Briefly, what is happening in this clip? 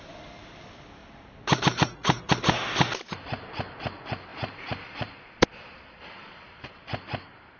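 Airsoft guns firing: scattered single shots and short rapid strings of several shots, each a sharp crack.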